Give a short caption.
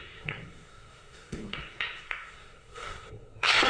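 Pool cue striking the ball and billiard balls clacking together on the table.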